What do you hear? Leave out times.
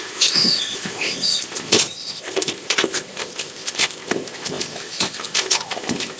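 Irregular clicks and knocks of rods, reels and tackle on a small fishing boat while bluefish are being reeled in.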